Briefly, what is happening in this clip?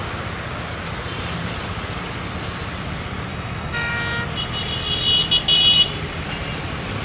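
Street traffic.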